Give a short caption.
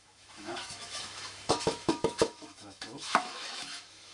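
Round metal pizza tray clanking as it is handled and set down on a table.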